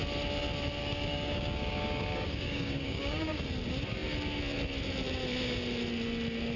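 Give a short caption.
Onboard sound of a 1965 Brabham BT15 historic Formula 3 car's 1000cc engine racing under a steady rush of wind.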